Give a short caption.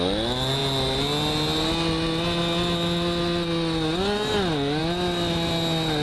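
Stihl MS261 C-M two-stroke chainsaw running at high revs while cutting wood, its pitch sagging briefly under load.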